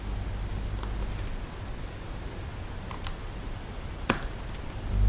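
A handful of separate clicks from computer input over faint background hiss, the sharpest about four seconds in, with a brief low thud near the end.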